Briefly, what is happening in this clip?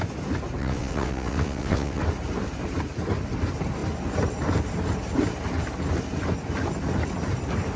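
Jaw crusher running and crushing rock.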